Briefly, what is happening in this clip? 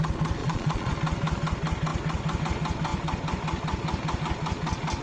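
Jiang Dong ZH1110ND single-cylinder diesel engine of a homemade two-wheeled-drive tractor running steadily at idle, with an even pulsing beat.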